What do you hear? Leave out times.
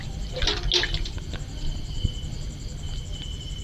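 Low sizzling of oil as grated-potato and chickpea-flour fritters shallow-fry in a pan.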